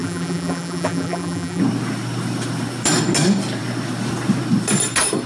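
Metal fork clinking against the pot while poking boiled carrots to test whether they are done: two sharp clinks about three seconds in, then three more near the end, each with a short metallic ring.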